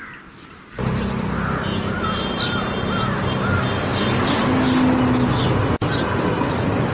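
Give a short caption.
Outdoor ambience of birds calling over a steady noise.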